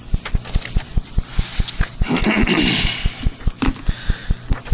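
A regular low thumping pulse, about five beats a second, running steadily through the room sound. A brief rustle comes about two and a half seconds in, and a single click a little before four seconds.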